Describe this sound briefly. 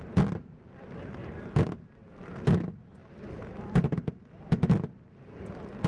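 Daytime aerial fireworks shells bursting overhead.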